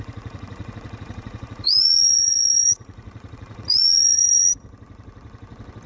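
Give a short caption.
Sheepdog whistle commands.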